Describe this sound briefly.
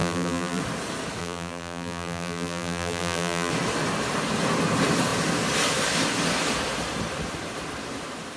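Ocean surf.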